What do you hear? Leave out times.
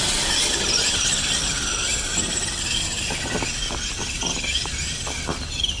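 Radio-controlled prerunner truck driving and sliding on a driveway: a high-pitched motor whine that keeps rising and falling with the throttle. It briefly drops out a few times.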